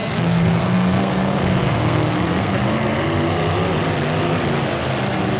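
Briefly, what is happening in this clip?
Engines of several demolition derby cars running together, revving up and down one over another.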